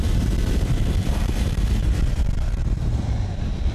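KTM RC 390's single-cylinder engine running as the motorcycle rides up close, a steady low rumble of quick firing pulses that eases slightly near the end.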